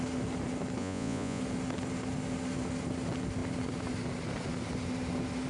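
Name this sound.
motorboat engine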